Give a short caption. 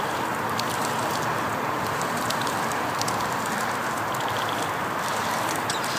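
Trikke carving scooter rolling and carving over rough asphalt: a steady rolling hiss with scattered light clicks and rattles.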